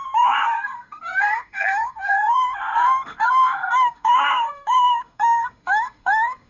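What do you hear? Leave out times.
Puppies howling. First a puppy gives long, wavering howls over a low steady hum.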